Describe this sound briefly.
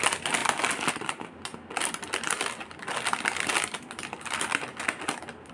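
Crinkly metallised plastic snack packets being handled and squeezed, crackling and rustling in repeated bursts.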